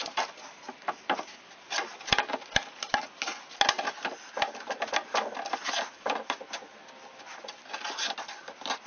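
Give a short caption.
A spreader scraping and smearing two-part epoxy fairing compound on a mixing board, in a quick, irregular run of scrapes, as the two parts are folded together.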